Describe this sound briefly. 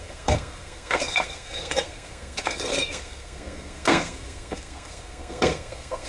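A metal-bladed digging tool striking and breaking red earth by hand.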